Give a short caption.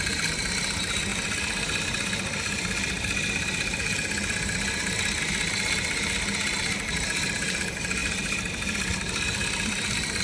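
Steady whine and low hum of the small electric motors on a flexible-spacecraft testbed, turning the hub and an unbalanced rotor on board. The whine wavers slightly in pitch.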